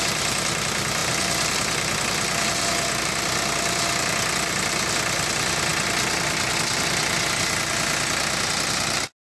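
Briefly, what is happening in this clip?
Tractor-driven groundnut thresher running under load as vines are fed in by hand, its drum noise over the Farmtrac 45 hp tractor's diesel engine.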